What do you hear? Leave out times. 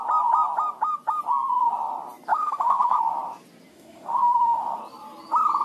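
Several zebra doves (perkutut) singing and answering one another.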